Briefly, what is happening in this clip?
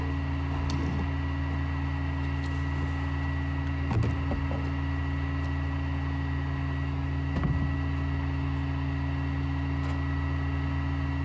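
Rear-loader garbage truck idling steadily while trash cans are tipped into its hopper by hand, with sharp knocks of the cans against the hopper.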